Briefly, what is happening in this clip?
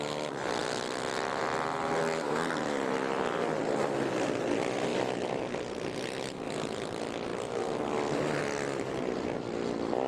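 Several 250 cc racing kart engines at full race speed, their notes rising and falling and overlapping as the karts accelerate and lift off around the dirt track.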